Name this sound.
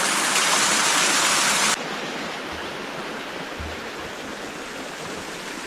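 stream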